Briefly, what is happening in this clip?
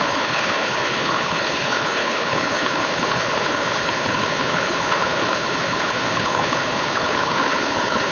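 Handheld vacuum cleaner's motor running loud and steady, its air driving a Lego two-cylinder butterfly-valve engine.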